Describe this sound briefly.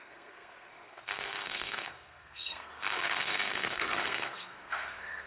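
Electric arc welding: two bursts of dense crackling and sizzling.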